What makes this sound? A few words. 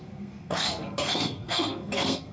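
spatula scraping pan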